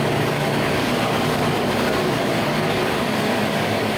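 Steady background noise: an even hiss with a faint low hum underneath, and no distinct knocks or tool sounds.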